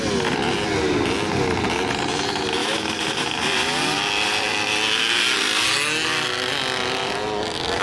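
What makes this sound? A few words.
motorcycle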